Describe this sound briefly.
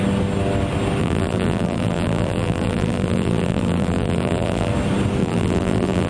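Twin electric motors and propellers of a Twinstar RC airplane droning steadily in flight, heard from the onboard camera, with wind rumbling on the microphone.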